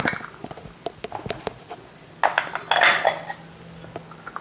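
Plastic lens rear cap and camera body cap being twisted off and set down on a table: a scatter of small clicks and taps, busiest and loudest about two and a half to three and a half seconds in.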